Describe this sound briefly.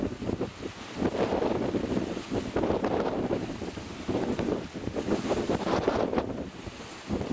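Wind buffeting the microphone over water rushing and splashing along the hull of a heeled sailing yacht under sail.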